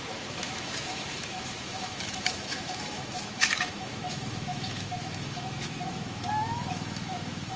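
Dry leaves crackling and rustling as monkeys move over and handle them, with the sharpest crackles about two and a half and three and a half seconds in. Under it a faint chirp repeats steadily, and a few short rising squeaks come in the second half.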